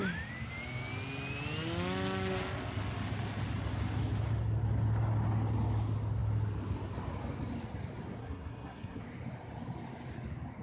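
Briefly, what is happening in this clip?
Electric motor and propeller of a large RC foam plane spinning up at hand launch.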